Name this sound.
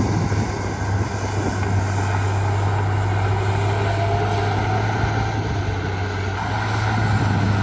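construction machinery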